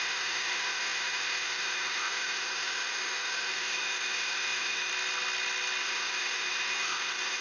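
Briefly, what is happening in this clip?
Metal lathe running steadily under power with a fixed whine of several tones while a chamfer is turned on a steel workpiece.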